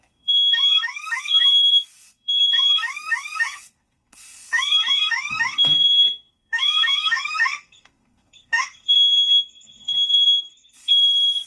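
Fire alarm sounding on a DSC PowerSeries Pro alarm system, with repeated loud bursts of fast rising siren chirps over a steady high beep. Near the end only the steady beeps go on, then the alarm cuts off as it is cancelled at the keypad.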